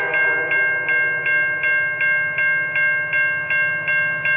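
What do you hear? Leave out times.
A CN diesel freight locomotive's air horn sounds four blasts, long, long, shorter, long, and the last one drops in pitch as the locomotive passes. A bell rings steadily under the first three.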